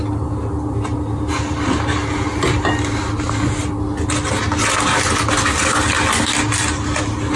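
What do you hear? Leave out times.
A paper bag of flour being opened and handled.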